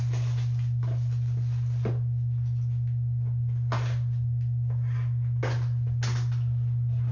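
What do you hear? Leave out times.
Small cardboard trading-card box being handled and opened: scattered rustles, light taps and scrapes as the lid is worked off and the contents lifted out.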